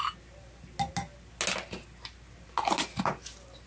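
Light clicks and knocks of plastic measuring spoons and a small ingredient jar being handled and set down on a tabletop while dry ingredients are measured, a few sharp taps about a second in and a quick cluster near three seconds.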